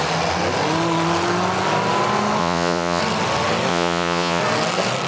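Several demolition derby cars' engines running and revving at once in the pit, their pitches rising and falling over one another as the drivers accelerate and back off.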